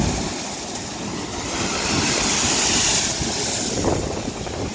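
Sea surging and spraying through a coastal rock blowhole, with wind rumbling on the microphone; a hissing rush of spray swells through the middle and eases off near the end.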